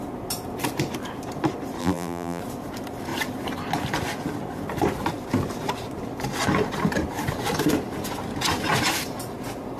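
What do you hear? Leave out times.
Cardboard box being opened and handled.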